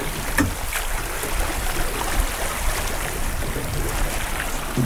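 Choppy water splashing against a boat's side and around a landing net as a thornback ray is scooped in, with wind rumbling on the microphone.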